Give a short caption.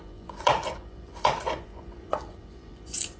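Small kitchen knife slicing garlic cloves on a wooden cutting board.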